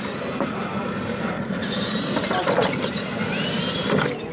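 Electric radio-controlled monster trucks (retro Clod Buster-style) running on a dirt track: a steady motor and gear whine, with a rising whine as one throttles up about three and a half seconds in. Sharp knocks and clatters from trucks landing and bumping, loudest about two and a half seconds in and again just after four seconds.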